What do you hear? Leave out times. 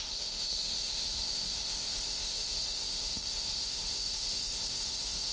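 Flush cycle of the stainless-steel toilet in an LIRR M7 railcar restroom over the car's steady low rumble.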